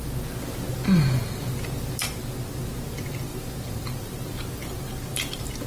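People chewing soft, chocolate-cream-filled bread pastries, with a few small sharp mouth clicks. A short low hum that falls in pitch comes about half a second in.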